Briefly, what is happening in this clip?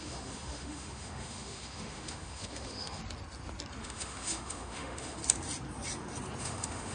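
Steady low background hum with a few faint, scattered clicks and light taps.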